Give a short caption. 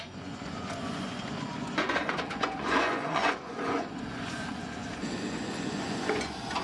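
Burger patties sizzling in a cast-iron skillet on a camp stove, with a utensil clinking and scraping against the pan.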